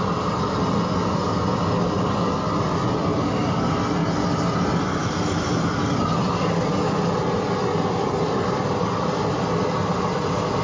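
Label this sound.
torch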